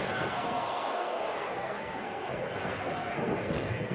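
A wrestler's body slamming onto the ring mat right at the start, followed by a steady din of crowd voices.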